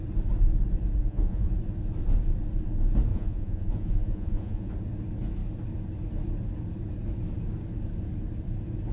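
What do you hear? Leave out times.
KiHa 40 diesel railcar running under power, heard inside the cabin: its original non-direct-injection DMF15HSA six-cylinder diesel drones steadily, in torque-converter drive, over the rumble of the wheels.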